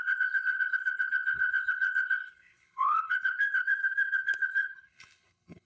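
Two long warbling whistles on one steady high pitch, each with a fast flutter of roughly eight pulses a second; the first lasts about two and a half seconds, and the second, about half a second after it, opens with a quick upward slide and lasts about two seconds.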